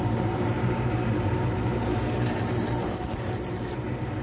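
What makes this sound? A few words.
wood lathe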